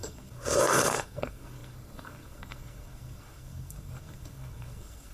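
Close-miked eating of seafood in chili butter sauce: one loud, short bite about a second in, followed by soft chewing with faint mouth clicks.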